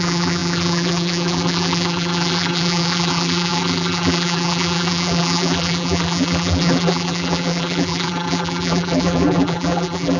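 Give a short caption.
Small motorboat's engine running steadily under way, with a rushing hiss of wind and water over it that swells at times.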